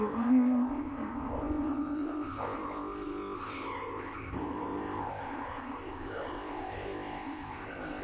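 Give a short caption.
A Nissan 350Z's V6 engine held at high revs during a burnout, tyres spinning against the pavement.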